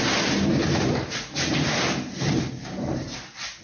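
Full plastic flour sacks being shifted and pushed into place against a wall: rustling and scraping in a run of uneven swells that die away near the end.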